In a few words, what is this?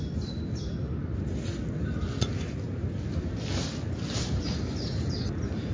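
songbird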